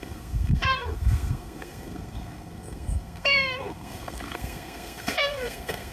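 Mackerel tabby cat meowing three times, short calls about two seconds apart, the middle one held longest.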